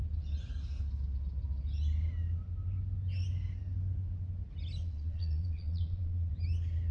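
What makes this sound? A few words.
bird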